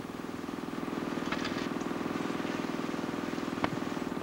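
Fire pump engine running steadily at constant speed, feeding the hose line during mop-up, with a couple of faint clicks.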